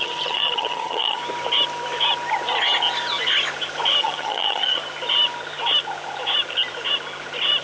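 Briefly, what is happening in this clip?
Wild animal calls.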